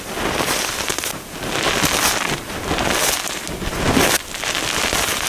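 Hands pressing and crushing a thick bed of powdery gym chalk topped with coloured Holi powder: soft crunching and crumbling that comes in several swells, with small sharp crackles.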